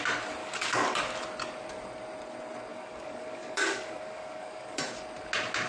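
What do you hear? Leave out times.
A metal skimmer clinking and scraping against a stainless steel stockpot and a metal tray as boiled eggplants are lifted out one by one. The clinks come in irregular clusters over a faint steady hum.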